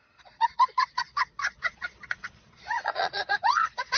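High-pitched cackling laughter from a man, in quick short hoots about five a second, then longer whoops that swoop up and down near the end.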